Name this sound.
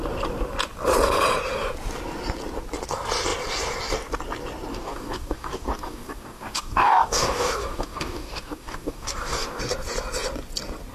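noodle slurping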